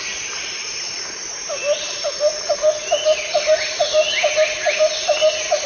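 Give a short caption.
Night chorus of crickets and other insects: a steady high trill with runs of short repeated chirps and quick sweeping calls.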